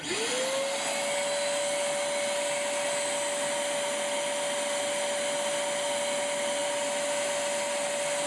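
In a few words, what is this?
vacuum cleaner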